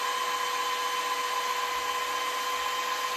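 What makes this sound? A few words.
belt sander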